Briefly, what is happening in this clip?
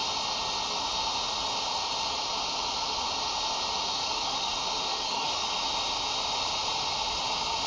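Electric hair dryer running on high, a steady whoosh of air with a faint high whine, blowing hot air into the intake of a cold 168F diesel engine to warm it for starting in freezing weather.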